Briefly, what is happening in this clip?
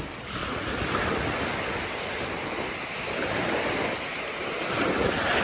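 Small waves breaking and washing over the shallows in a steady, surging rush, with wind buffeting the microphone.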